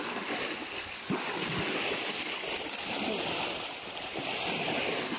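Asian elephant splashing and sloshing in shallow muddy water: irregular splashes over a steady high hiss.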